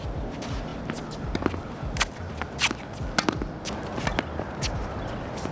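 Tennis balls struck with rackets and bouncing on a wet hard court, sharp pops at irregular intervals, mixed with shoe scuffs. Near the end a steady telephone tone starts.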